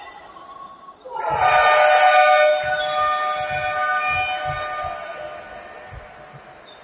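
Basketball arena game-clock horn sounding about a second in to end the third quarter: a loud, steady multi-tone blast that fades away over the next few seconds.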